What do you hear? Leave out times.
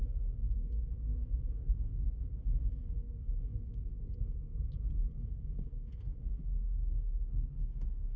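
Car driving.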